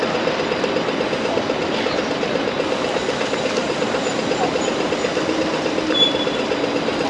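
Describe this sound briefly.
Steady road and traffic noise from a car driving through city streets.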